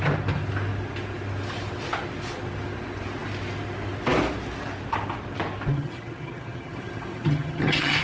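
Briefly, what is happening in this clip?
Household handling sounds at a kitchen shelf: scattered clicks, knocks and cloth rustles as a fabric apron is taken down and unfolded.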